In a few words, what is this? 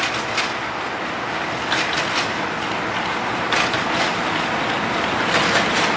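train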